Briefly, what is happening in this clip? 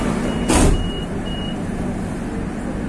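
Madrid Metro train doors closing.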